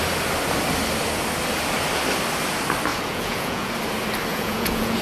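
Steady rush of road traffic passing below, with two faint ticks about three seconds in.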